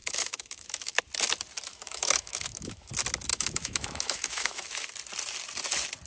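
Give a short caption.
Frozen, ice-coated cloth flag crackling and crunching as it is handled and swings, a dense run of sharp crackles.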